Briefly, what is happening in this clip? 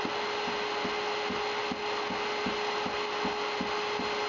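Electric suction fan of a home-built wet scrubber starting up and drawing air through its salt-water tanks.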